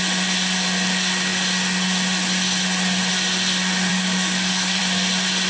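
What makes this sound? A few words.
CNC router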